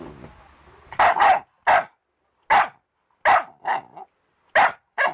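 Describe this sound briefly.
English bulldog × Staffordshire bull terrier puppy barking.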